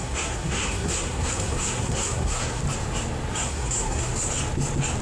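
Felt-tip marker scratching across paper in short strokes, a few a second, as letters are written.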